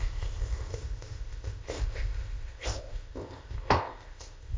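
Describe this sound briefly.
A blade cutting through packing tape along the seam of a large cardboard box, with scraping and sharp knocks from the blade and cardboard.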